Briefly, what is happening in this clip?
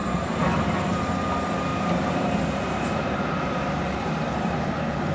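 Hitachi Zaxis 350 LCN excavator working: its diesel engine runs steadily under load with a steady high hydraulic whine as it digs and swings a loaded bucket of soil over a dump truck.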